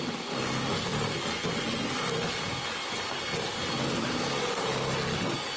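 Electric hand mixer running faintly and steadily, its beaters working butter, sugar and egg into cookie dough in a mixing bowl.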